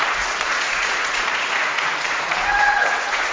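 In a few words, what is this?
applause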